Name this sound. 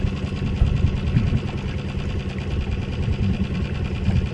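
motor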